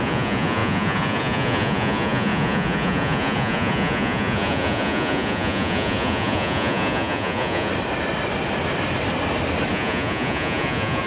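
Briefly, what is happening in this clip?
A long freight train's cars rolling past close by: a steady rumble and rattle of wheels on rail.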